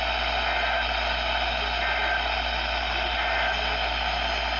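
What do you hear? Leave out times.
Weather alert radio speaker putting out steady static hiss over a constant low hum, from the NOAA Weather Radio signal.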